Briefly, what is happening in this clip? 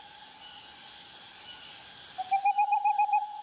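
Owl calls: a short wavering hoot.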